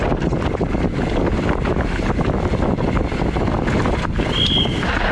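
YT Tues downhill mountain bike ridden fast over a dirt forest trail, heard through an action camera's microphone: steady wind buffeting over tyre rumble and a constant rapid clatter of the chain and frame rattling over roots and stones. A short high squeal comes about three-quarters of the way in.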